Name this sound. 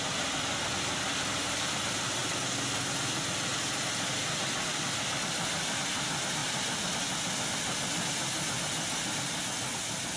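steam locomotive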